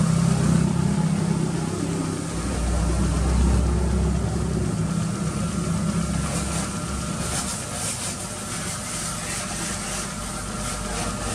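Toyota Innova engine idling steadily with the hood open, with a few short hissing bursts about halfway through.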